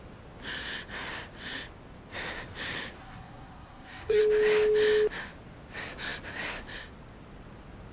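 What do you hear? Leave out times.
A woman's heavy, shaky breathing in gasping bursts.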